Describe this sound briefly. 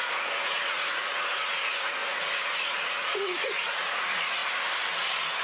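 Vacuum cleaner running steadily as its brush attachment is drawn over a cat's fur.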